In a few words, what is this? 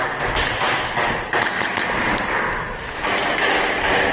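footsteps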